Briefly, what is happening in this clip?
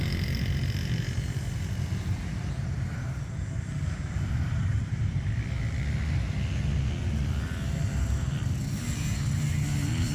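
Dirt bike engines running and revving around a motocross track, over a constant low rumble.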